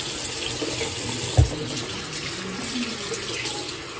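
Bathroom sink tap running steadily into the basin, with a single dull thump about one and a half seconds in.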